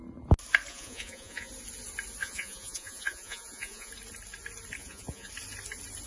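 Hot oil sizzling with scattered small pops and crackles as breaded chicken cordon bleu rolls shallow-fry in a frying pan. It starts abruptly with a sharp click under half a second in.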